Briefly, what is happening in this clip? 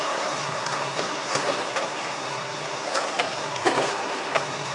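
A 38 m truck-mounted ladder lift runs its engine and hydraulic drive with a steady low hum while its cargo platform travels up the extended ladder.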